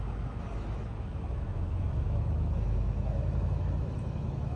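Low engine rumble of road traffic, a heavy vehicle running close by and growing louder about two seconds in.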